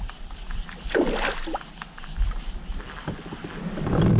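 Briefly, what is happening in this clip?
Water sloshing and scattered knocks around a fishing kayak.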